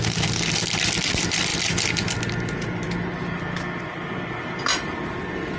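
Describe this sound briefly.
A metal fork clinking against a stainless steel saucepan as instant noodles are stirred: a dozen sharp, separate taps, over a low steady hum from the induction cooker.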